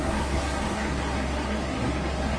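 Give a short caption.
John Deere 2025R compact tractor's three-cylinder diesel engine running steadily from the driver's seat.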